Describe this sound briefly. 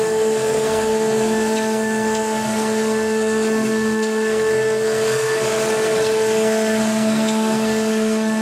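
AMANO walk-behind floor scrubber running as it moves along, a steady motor hum with a constant pitched tone over a whooshing noise.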